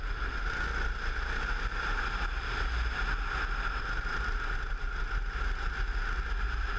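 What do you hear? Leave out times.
Go-kart engine running at speed, heard from on board the kart through a lap: a steady droning whine over a deep rumble, rising and falling only slightly through the corners.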